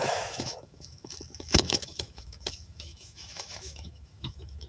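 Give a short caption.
Paper scratch-off lottery ticket being handled: scattered light clicks and brief rustling scrapes.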